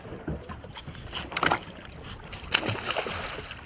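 Sea water sloshing and splashing against the side of a small boat, with a few short knocks and two louder splashes, the second and loudest about three seconds in.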